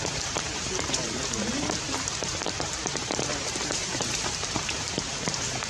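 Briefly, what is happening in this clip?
Outdoor forest ambience: a steady hiss with many irregular light clicks and pattering.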